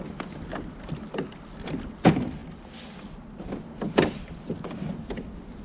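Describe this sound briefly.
Irregular knocks and taps on a plastic fishing kayak as the angler handles rod and gear, three louder thunks with lighter taps between.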